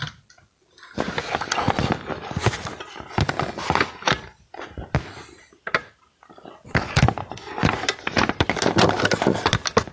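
Rustling and knocking handling noise close to the microphone, in two long stretches with many sharp knocks, then one more knock near the end.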